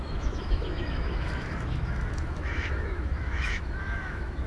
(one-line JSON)
{"title": "Park of roses, Gorzów Wielkopolski, Polska - Sounds of the pond.", "date": "2020-04-23 15:25:00", "description": "Pigeons, splashing fish and some other park sounds.", "latitude": "52.73", "longitude": "15.23", "altitude": "27", "timezone": "Europe/Warsaw"}